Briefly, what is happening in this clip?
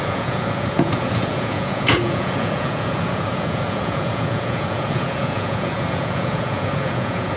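Steady background hum.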